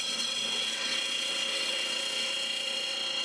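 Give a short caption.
JET bench grinder's fine-grit wheel grinding the steel edge of a lawn tractor mower blade, a steady high-pitched grinding sound.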